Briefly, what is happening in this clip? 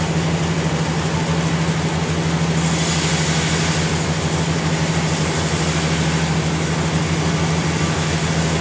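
Sawmill machinery running steadily.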